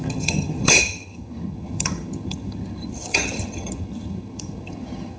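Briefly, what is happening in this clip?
A kitchen knife clinking against a ceramic plate a few separate times as garlic cloves are picked up.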